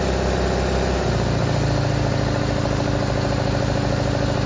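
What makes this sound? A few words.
generator engine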